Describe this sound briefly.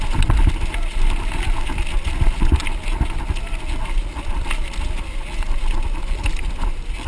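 Mountain bike rolling along a gravel dirt road, its tyres crunching on the gravel and the bike rattling over bumps, with a few harder knocks. Wind rumbles on the handlebar-mounted camera's microphone.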